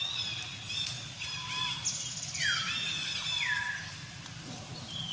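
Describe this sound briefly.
High-pitched animal calls, many short ones sliding down in pitch, repeating throughout.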